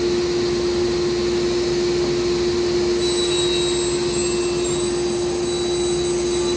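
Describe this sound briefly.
Felder sliding table saw running with its dust extraction, a steady hum.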